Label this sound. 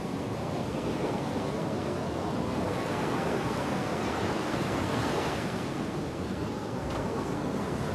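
rushing noise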